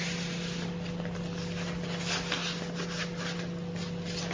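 Paper rustling in uneven swells as the stiff pages and tags of a handmade junk journal are handled and turned, over a steady low hum.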